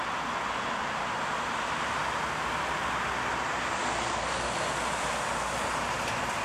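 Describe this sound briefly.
Steady, loud, even roar of road traffic passing close by, mixed with jet engine noise from aircraft at the airport.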